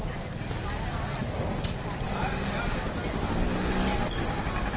Sec., Xinren Rd., Dali Dist., Taichung City - Traditional market area
traditional market, traffic sound, vendors peddling, Binaural recordings, Sony PCM D100+ Soundman OKM II